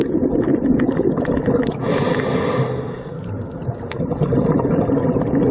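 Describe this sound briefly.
Scuba diver breathing through a regulator.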